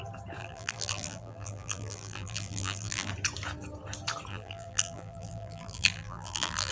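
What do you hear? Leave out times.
Close-up eating sounds of noodles.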